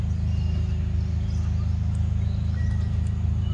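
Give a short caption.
A steady low rumble with no breaks, and a few short high chirps from birds over it.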